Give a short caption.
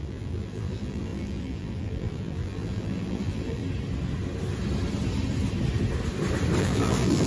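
Ethanol tank cars of a CSX freight train rolling past close by.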